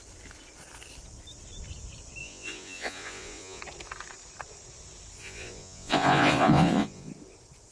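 Sand-caked beach rock being handled in the hand: a burst of gritty crunching and rubbing lasting about a second, about two-thirds of the way in, over a steady high hiss.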